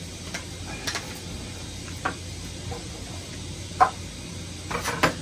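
Scattered small clicks and taps of a plastic pants hanger and its clip being twisted and pried by hand, the part refusing to come off; two clicks come close together near the end.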